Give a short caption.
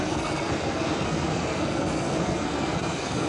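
A muddy flash flood rushing down a channel: a loud, steady noise without breaks.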